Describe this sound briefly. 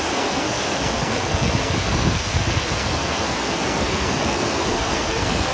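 A mountain waterfall's steady rush of water falling over rock.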